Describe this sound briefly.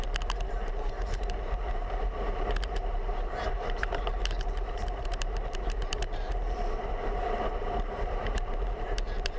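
Steady rushing wind and tyre noise from a road bike rolling along at speed, heard on a handlebar-mounted camera, with scattered light clicks and rattles from the rough, cracked pavement.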